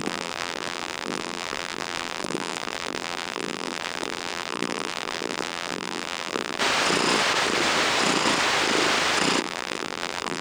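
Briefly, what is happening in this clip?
Domestic cat purring softly and steadily while being stroked, the purr pulsing in an even rhythm with its breathing.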